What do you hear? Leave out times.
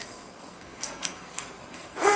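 Metal harness hardware (buckle and D-rings) clinking and webbing rubbing as a scuba harness waist strap is threaded and adjusted: a scatter of small sharp clicks and jingles.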